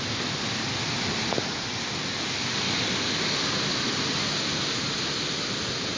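Storm wind rushing through the leafy crowns of tall trees, a steady rustling roar of leaves that swells around the middle.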